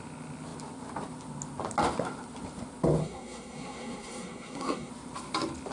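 A cat nosing and bumping at a cardboard box and crumpled paper: a few soft taps and rustles, with two sharper knocks about two and three seconds in, the second with a dull thud.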